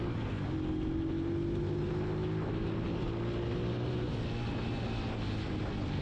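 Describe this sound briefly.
Small motorcycle engine running on the move.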